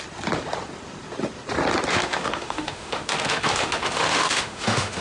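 Plastic packaging crinkling and rustling as supplies are handled, in two irregular spells with a few sharp clicks.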